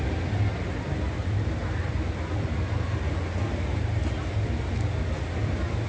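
Steady low rumble of road traffic, vehicle engines running as they creep along the street.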